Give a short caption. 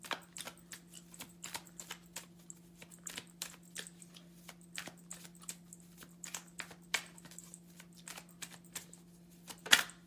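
Tarot cards being shuffled by hand: irregular light clicks and slaps of the cards.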